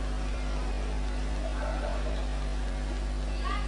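Steady low electrical hum of a microphone and sound system between phrases of speech. A few faint short pitched calls rise and fall in the background, about one and a half seconds in and again near the end.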